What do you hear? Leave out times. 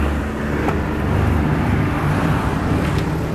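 Street traffic.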